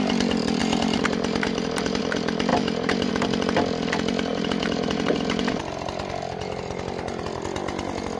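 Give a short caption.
A few sharp knocks.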